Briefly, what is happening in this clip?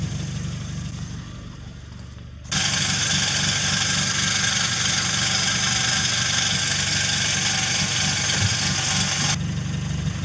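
Renault Mégane Coupé Phase 1 idling, heard from under the car at an exhaust fitted with a new flexible pipe and resonator.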